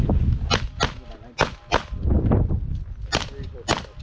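Handgun shots from a competitor firing a stage: six sharp reports in three quick pairs, with a short pause after the second pair. Two shots per target is the usual IDPA pattern.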